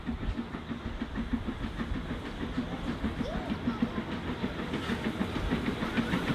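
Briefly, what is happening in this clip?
LMS Princess Coronation Class 4-6-2 steam locomotive 46233 Duchess of Sutherland running at speed under steam. Its exhaust beats come quickly and evenly, along with the clatter of its coaches on the rails, growing steadily louder as it approaches.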